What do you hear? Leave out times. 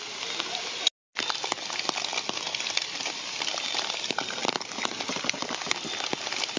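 Heavy rain falling on forest leaves: a dense, steady patter of countless small drop hits.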